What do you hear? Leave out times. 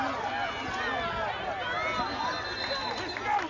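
Many overlapping voices of sideline spectators and coaches at a youth football game, shouting and chattering with no single clear speaker.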